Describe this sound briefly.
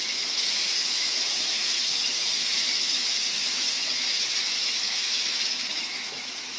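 Several small K'NEX electric motors spinning plastic gears, differentials and wheels together, a steady high whir.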